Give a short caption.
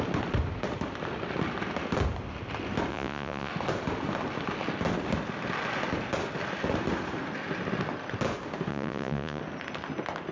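Many fireworks and firecrackers going off at once: a dense, unbroken crackle of pops and bangs, with heavier booms scattered through.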